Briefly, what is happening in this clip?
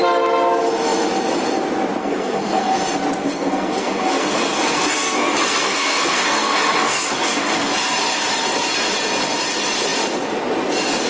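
A Norfolk Southern freight train led by a GP38-2 and a B32-8 diesel locomotive drifts down a mountain grade.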